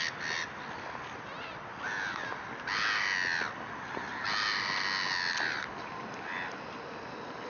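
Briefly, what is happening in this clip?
Many birds calling over one another, with short calls, some bending in pitch, coming thickly and overlapping throughout.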